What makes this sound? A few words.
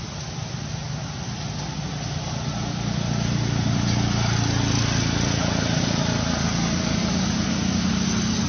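vehicle engine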